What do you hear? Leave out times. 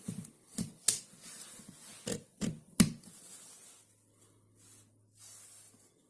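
White plastic folding tablet stand being folded shut by hand.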